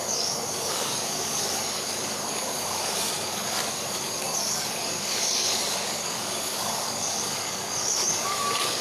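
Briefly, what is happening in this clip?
Outdoor forest ambience over dry leaf litter.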